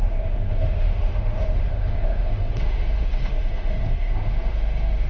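Running noise of a moving long-distance passenger train heard inside a carriage washroom: a loud, steady low rumble with a faint whine, and two sharp clicks about half a second apart near the start.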